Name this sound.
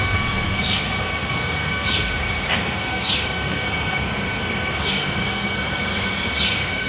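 bird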